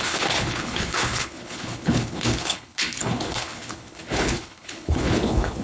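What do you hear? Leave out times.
Hands crushing and squeezing crumbled blocks of plain and dyed Picsil gym chalk, with dry crunching and crumbling throughout and many small sharp cracks as the pieces break.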